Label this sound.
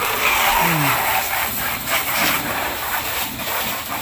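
water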